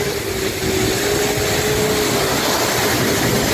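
Speedboat engine running steadily, at one held pitch, as it tows a parasail aloft, under a rushing wash of surf and wind that grows louder about halfway through.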